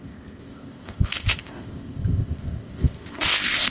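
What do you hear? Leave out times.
A husky's claws scratching and digging at icy pavement and crusted snow.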